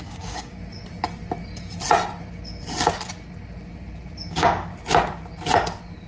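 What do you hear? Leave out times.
Chef's knife chopping green chili peppers on a wooden cutting board.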